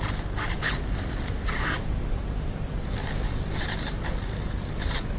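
Footsteps swishing through long grass close by: two runs of short rustling swishes, starting just after the start and again about three seconds in, over a steady low hum.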